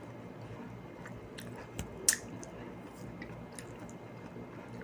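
Hands peeling an orange close to the microphone: small crackling, tearing sounds of the peel coming away, with one sharp click a little over two seconds in, over a steady low hum.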